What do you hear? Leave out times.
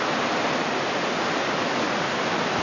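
Mountain river in muddy spate from snowmelt, rushing as a steady, even roar of turbulent water over rocks.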